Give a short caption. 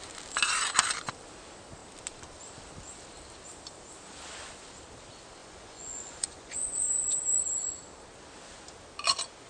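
Small birds giving high, thin calls again and again.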